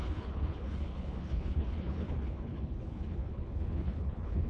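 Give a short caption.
Steady engine drone and road rumble heard from inside a moving intercity coach, heavy in the low end.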